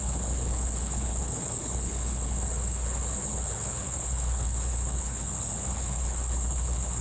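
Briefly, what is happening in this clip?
High-pitched insects buzzing steadily in one unbroken chorus. A low, uneven rumble rises and falls underneath.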